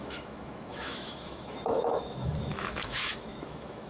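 Chalk on a blackboard: a faint stroke about a second in, two sharp taps around two seconds, then a short scratchy stroke about three seconds in.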